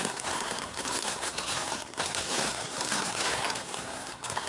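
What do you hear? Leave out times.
Zip-top plastic bag of ice and salt being handled close to the microphone, its plastic crinkling and rustling steadily.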